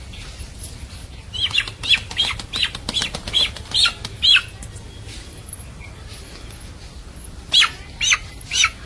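A chicken, held and carried by hand, calling in short, high squawks at about three a second: a run of about eight, a pause, then four more near the end.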